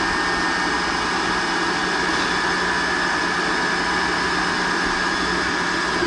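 SMACO portable electric high-pressure air compressor running steadily as it is hooked up to fill a 2-liter scuba tank, a steady high whine over a motor hum.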